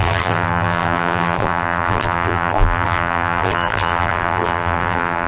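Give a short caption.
Camera handling noise: rustling and knocks as the camera is carried and jostled.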